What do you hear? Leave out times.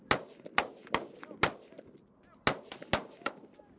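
Small-arms fire: many rifle shots at uneven intervals, singly and in quick strings.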